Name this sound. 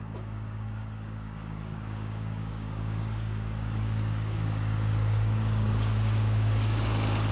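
skid steer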